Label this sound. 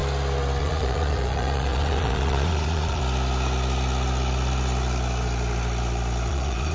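diesel engine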